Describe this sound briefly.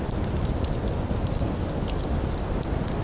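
Outdoor ambience.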